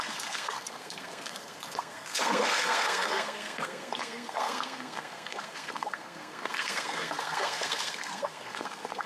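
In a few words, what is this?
water splash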